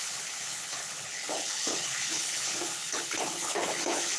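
Chopped tomatoes frying with onions in hot oil in a metal kadai, sizzling steadily, with a metal slotted spoon stirring them and scraping and clinking against the pan from about one and a half seconds in.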